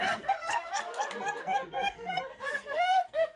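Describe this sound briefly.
Several people laughing together, a mix of chuckles and giggles overlapping.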